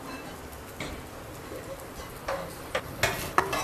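Steel spatula scraping and clinking against a metal kadhai as crispy fried okra is stirred, several strokes, most of them near the end, over a faint steady sizzle.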